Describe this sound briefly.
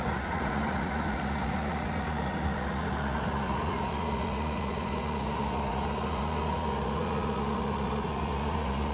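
Diesel engine of a Mecalac 6MCR compact excavator idling steadily.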